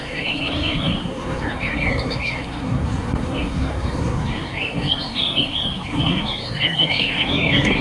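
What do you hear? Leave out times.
Small birds singing faintly, a steady run of short high twittering and chirping notes over outdoor background noise.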